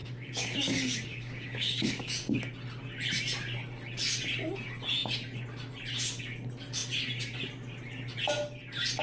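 Metal spoon stirring glue in a glass bowl: scratchy scraping and squeaking against the glass about once a second, with a few light clinks.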